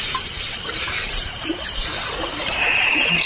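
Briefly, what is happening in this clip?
Steady high-pitched chirring of crickets at night.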